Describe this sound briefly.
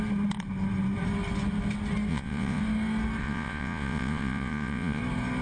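Renault Clio Williams Group A rally car's 2.0-litre 16-valve four-cylinder engine at hard throttle, heard from inside the cabin: the revs hold high and rise.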